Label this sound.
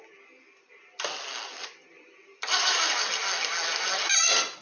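cordless drill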